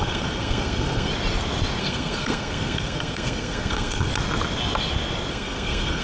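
Busy exhibition-hall background: distant crowd chatter and a steady hum, with a faint steady high tone. Scattered sharp clicks and knocks in the second half come from the handheld camera being turned and handled.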